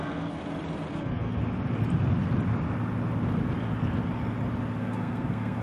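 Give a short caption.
Steady engine hum.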